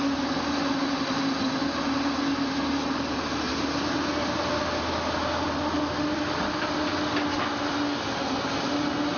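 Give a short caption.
Caterpillar 320C hydraulic excavator's diesel engine running steadily under working load, with a steady hum that wavers slightly in pitch as the boom and bucket move.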